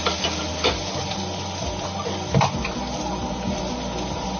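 Chopped onions sizzling faintly and steadily in oil in a non-stick frying pan, with a couple of light knocks of a wooden spatula against the pan, the clearest about two and a half seconds in.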